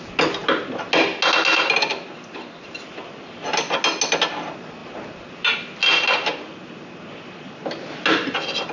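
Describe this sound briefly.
Metal hand tool clicking and clinking against the oil drain hose fitting under a zero-turn mower's engine as it is worked loose.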